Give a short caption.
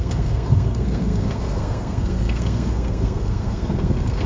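Inside the cabin of a 1997 Honda CR-V driving on a rutted dirt road: steady engine and tyre rumble with scattered clicks and knocks from the rough surface.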